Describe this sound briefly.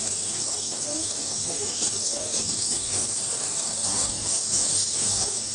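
Steady, high-pitched hiss of a summer cicada chorus, with faint voices murmuring underneath.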